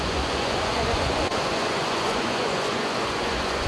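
Heavy rain falling steadily, a constant loud hiss, with a few brief patches of low rumble.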